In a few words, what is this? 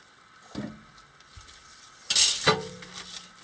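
concrete slab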